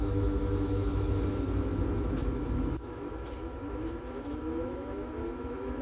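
Interior of an SZU Be 520 electric railcar under way: a low running rumble with a traction-motor whine of several tones that slowly sinks in pitch. About two and a half seconds in, the low rumble drops away and the whine climbs steadily in pitch.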